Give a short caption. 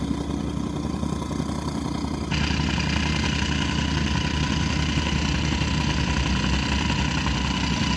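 Steady engine noise from motorcycles and road-building machinery running on the site.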